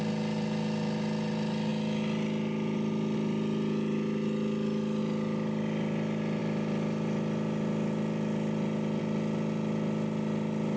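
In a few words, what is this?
refrigeration compressor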